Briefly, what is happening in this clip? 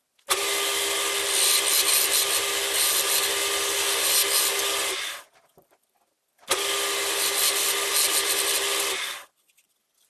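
Wood lathe running with a steady hum while the spinning wood is rubbed and scraped by hand.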